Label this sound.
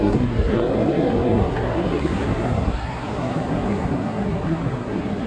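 ocean surf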